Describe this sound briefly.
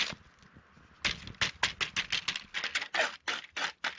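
Wire grill brush scrubbing a charred barbecue grate.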